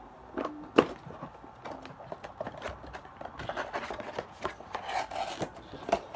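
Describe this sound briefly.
A perfume box and its insert being handled and opened by hand: a few sharp clicks and taps.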